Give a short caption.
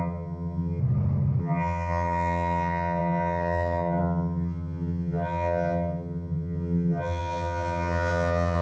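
R.J. Corman freight train's diesel locomotive air horn sounding a series of long and short blasts, the warning for the grade crossing.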